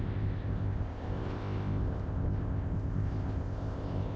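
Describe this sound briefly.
Ocean surf washing in, swelling louder a couple of times as waves break, with strong wind rumbling on the microphone.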